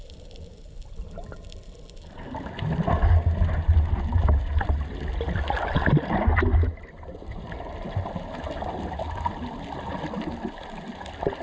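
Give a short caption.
Sea water gurgling and sloshing.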